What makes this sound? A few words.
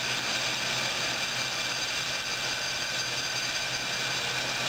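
band saw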